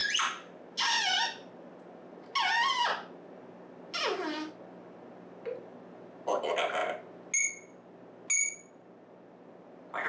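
African grey parrot giving a string of short whistled calls with gliding pitch, roughly one a second, then two short high whistles near the end.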